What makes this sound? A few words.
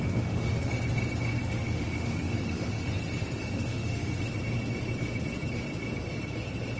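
diesel locomotive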